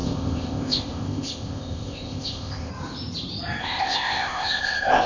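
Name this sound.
rooster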